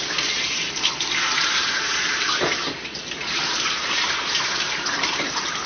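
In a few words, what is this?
water spray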